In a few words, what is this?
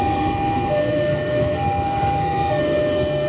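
level crossing alarm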